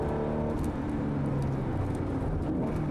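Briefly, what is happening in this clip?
Porsche 911 Carrera 4's 3.6-litre flat-six engine heard from inside the cabin, revving hard up through the gears. Its pitch climbs and drops back at each manual gear change several times.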